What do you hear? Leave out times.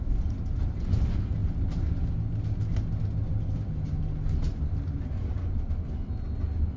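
Scania Higer Fencer F1 Integral electric bus running.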